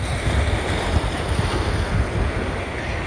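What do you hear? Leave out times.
Loud rollers of ocean surf breaking and washing up a sandy beach, a steady rushing hiss. Wind gusts on the microphone add a low, uneven rumble.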